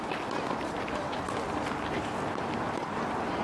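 Scattered sharp knocks of tennis balls being struck and bounced on an outdoor hard court, at irregular intervals, with the loudest about two and a half seconds in, over a faint murmur of voices.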